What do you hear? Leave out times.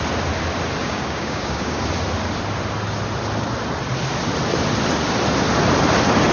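Ocean surf breaking on the beach.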